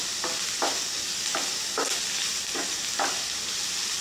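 Chopped onions and curry leaves sizzling in a non-stick frying pan, with a spatula stirring through them in short, repeated scrapes against the pan.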